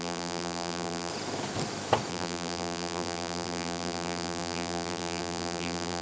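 Crickets chirping in a steady chorus of high, evenly repeated chirps. One short, sharp sound stands out about two seconds in.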